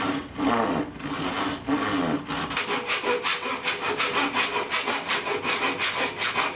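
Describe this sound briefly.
Hand saw cutting through a hardwood chopping board, with steady back-and-forth strokes.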